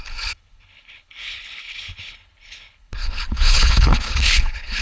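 Skis scraping and sliding on firm snow, heard close up, with a low rumble under it. The scraping drops away for a couple of seconds, then comes back suddenly and much louder about two and a half seconds in.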